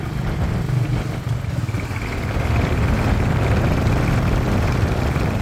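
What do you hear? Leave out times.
Motorcycle engine running with a steady low note.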